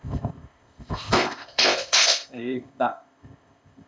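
Pen drawing on the paper of a sketchbook cover: three quick, scratchy strokes in a row, followed by a brief spoken sound.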